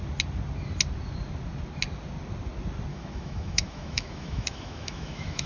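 Sharp metal clicks of a Leatherman Wave+ multitool being handled: its pliers jaws and handles click as they move, about eight clicks at uneven intervals over a steady low background rumble.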